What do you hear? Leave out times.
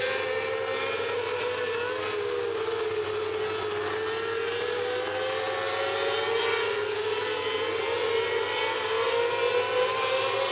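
Several mini sprint car engines running hard as a pack laps a dirt oval, their high whine wavering up and down in pitch as the cars go through the turns and down the straights.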